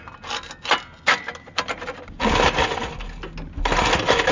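Briggs & Stratton 5 hp flathead engine's just-repaired recoil starter: a few clicks, then the rope is pulled twice, each pull a rasping whir of about a second, and the engine does not fire.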